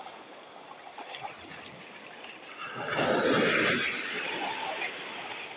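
Sea surf in rough, wind-driven waves: a steady wash of water, then a wave breaks and rushes in about two and a half seconds in, the loudest moment, and dies away; another wave starts to break near the end.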